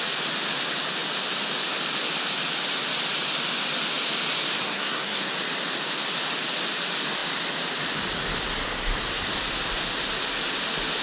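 A small waterfall on a stream pouring into a pool, a steady rushing of water.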